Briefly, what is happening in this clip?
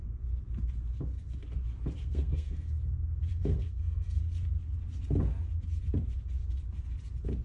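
Scattered clicks and knocks of parts and hand tools being handled while the ATV's airbox and air intake are refitted and tightened, over a steady low hum.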